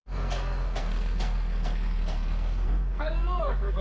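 Tractor engine idling heard from inside the cab, a steady low hum, with a light tick repeating about twice a second for the first couple of seconds. A man's voice starts near the end.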